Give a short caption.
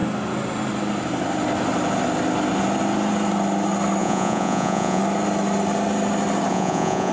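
Mud truck on big tractor-tread tires, its engine revving as it ploughs through a flooded mud pit.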